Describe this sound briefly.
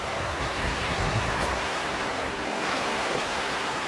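A rocky mountain stream rushing steadily over boulders, with some wind buffeting the microphone.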